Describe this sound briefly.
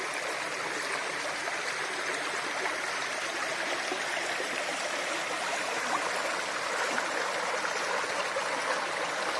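Shallow stream running steadily over stones and pebbles, an even rush of water.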